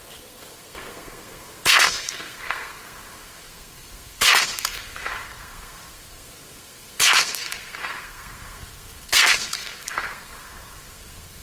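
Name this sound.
rifle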